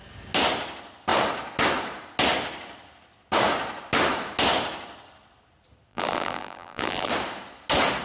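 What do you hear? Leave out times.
Gunshots on an indoor firing range: a long irregular string of sharp cracks, about two dozen in all.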